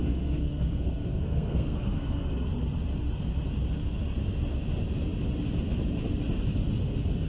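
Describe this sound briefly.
Freight train's covered hoppers and tank cars rolling past, steel wheels running over the rail joints in a steady rumble, with a faint high ring from the wheels on the rail above it.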